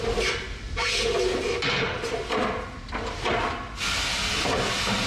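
Steel cleanout slide of a grain cart being pulled back and forth by hand, scraping and knocking. About four seconds in, leftover wheat starts pouring out of the opening with a steady hiss.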